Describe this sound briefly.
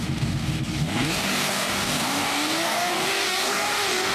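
Car burnouts: engines revving up and down over the hiss of spinning, squealing tyres, in long bursts.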